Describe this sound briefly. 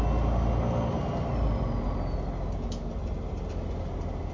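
Cabin sound of a 2005 MAN NL263 Lion's City city bus under way: its MAN D2866 straight-six diesel engine and Voith Diwa automatic gearbox run steadily, mixed with road noise.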